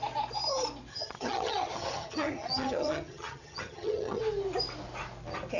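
A dog whining in short whimpers that slide up and down in pitch, broken up throughout.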